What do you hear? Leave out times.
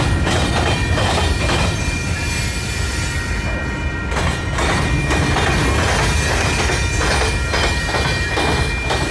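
Freight train cars (tank cars, covered hoppers, flatcars) rolling past close by with a low rumble. Their wheels clack over rail joints in bunches, under a steady high wheel squeal.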